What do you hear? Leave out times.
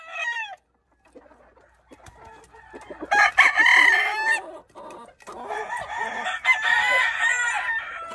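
Several roosters crowing again and again, the crows often overlapping, with clucking between them.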